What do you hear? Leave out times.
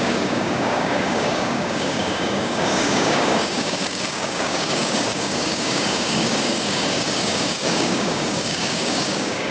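Steady loud din of a car-body welding shop: machinery and ventilation noise, with brighter hissing bursts now and then from the welding.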